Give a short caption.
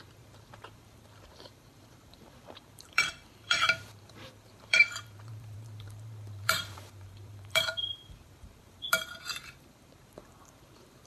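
Close-up eating: a metal spoon clinking and scraping against a bowl in several short runs, with chewing of rice and chicken in between.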